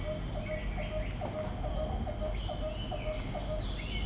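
Steady, shrill chorus of forest insects such as crickets, with a short lower note repeating about three times a second underneath.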